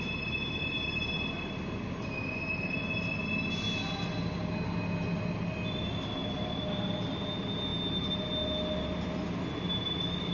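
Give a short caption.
Transit buses, among them a TANK hybrid-electric bus, moving in an enclosed concrete bus terminal, with thin, steady, high whining tones.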